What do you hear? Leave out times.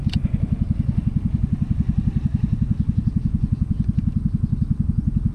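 A small engine running steadily at one constant speed, its firing a fast even pulse, with a few sharp clicks on top.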